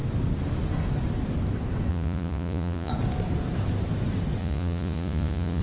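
Wind buffeting the microphone with a steady low rumble. About three seconds in there is a single short metallic clink that rings briefly.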